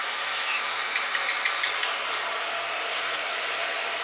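Steady room hum and hiss, with a quick run of five or six faint light clicks between about one and two seconds in.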